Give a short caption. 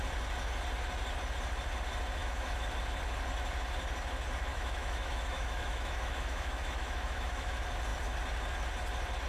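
Diesel engine of a 2010 Pierce Velocity fire engine, a Detroit Series 60 inline-six, idling steadily with a deep low rumble, heard from inside the cab.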